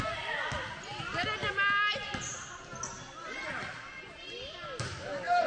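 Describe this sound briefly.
A basketball bouncing repeatedly on a gym's hardwood floor as children dribble and run up the court, with scattered voices of players and spectators echoing in the hall.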